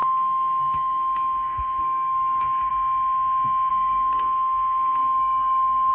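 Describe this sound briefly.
NOAA Weather Radio 1050 Hz warning alarm tone: one steady, unbroken beep held at a single pitch. It is the signal that an emergency message, here a severe thunderstorm warning, is about to be broadcast.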